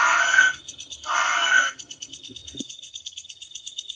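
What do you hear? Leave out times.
Crows cawing.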